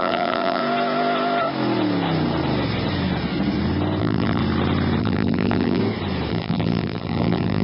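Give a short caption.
Big-block Chevy V8 engine of a lifted 1968 Chevy pickup held at high revs in a burnout, with the tires squealing steadily.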